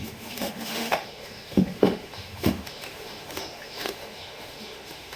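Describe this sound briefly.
German shepherd puppy chewing and tearing at a cardboard box and its plastic wrapper: irregular crinkling and crackling.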